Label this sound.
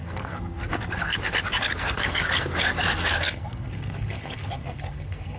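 gull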